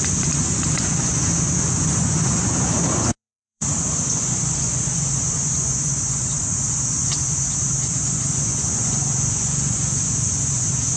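Steady outdoor background noise, a constant high-pitched hiss over a low rumble, with a few faint crackles of dry leaves under small monkeys' feet. The sound drops out completely for about half a second, about three seconds in.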